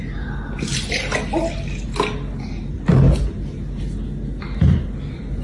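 Juice pouring and splashing from a plastic jug onto a glass and a wooden tabletop. Then come two heavy thumps about a second and a half apart, the loudest sounds, as of the jug being set down on the table.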